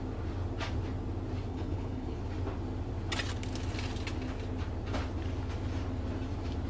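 Light crinkling and rustling of paper as a tissue is rubbed over the plant's leaves among newspaper and foil packing, with a short burst of crinkles about three seconds in, over a steady low hum.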